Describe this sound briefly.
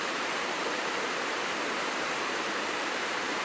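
Waterfall.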